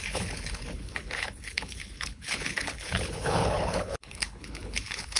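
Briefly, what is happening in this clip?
Reformed gym chalk chunks crushed and squeezed by hand in water: continuous wet crunching and crackling.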